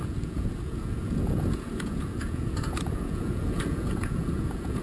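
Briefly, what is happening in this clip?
Riding a bicycle.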